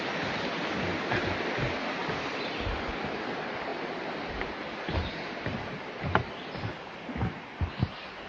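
Steady rush of a stream, slowly fading away, with scattered footstep thumps from about halfway through, on the wooden planks and steps of a footbridge.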